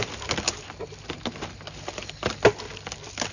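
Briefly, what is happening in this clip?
Loud, sharp knocks and cracks at irregular intervals, with stretches of rustling, crackling noise in between, over a faint steady hum.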